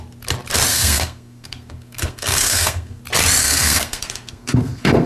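Hand Torx screwdriver backing screws out of a cordless drill's plastic rear cap: about four short bursts of scraping and clicking with pauses between.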